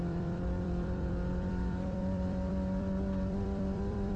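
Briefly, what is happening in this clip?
Ice-racing car's engine running hard at steady high revs, heard from inside the car.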